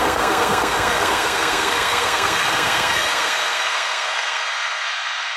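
The closing psytechno track fading out on the DJ mixer: the beat thins and the bass drops away about three and a half seconds in, leaving a hissing noise wash that keeps dying down.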